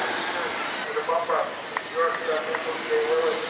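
Electric RC dirt oval cars racing on a dirt track: high-pitched electric motor whine over a steady noise of tyres on dirt, with faint voices in the background.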